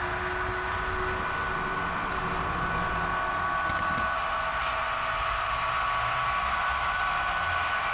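HO-scale model train of tank cars rolling along the track, a steady running noise with a constant high whine, and a few clicks about three and a half seconds in.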